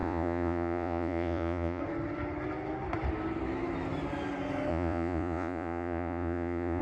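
Porsche 911 GT3 Cup race cars' flat-six engines running hard as the pack goes by, several engine notes overlapping in a continuous, slowly falling wail. A short sharp click near the end.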